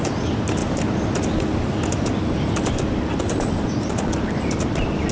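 Horse cantering on a sand arena: a run of uneven hoofbeats and sharp clicks over a steady outdoor background.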